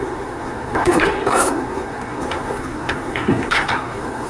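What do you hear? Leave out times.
A handful of sharp clicks and knocks from snooker balls and cue being handled at the table while the potted black is respotted.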